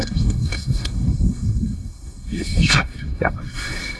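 A man blowing hard through a small home-made nozzle to test whether it is clogged: one short, loud puff of breath about three seconds in, over a steady low rumble.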